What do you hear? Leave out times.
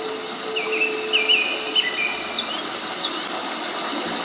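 Multi-head CNC wood router with four spindles running, engraving designs into a wood board: a steady hiss of the spindles and cutting.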